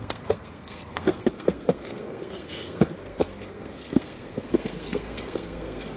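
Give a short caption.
Kick scooter's small wheels rolling on a concrete sidewalk: a steady rumble broken by irregular clicks and knocks.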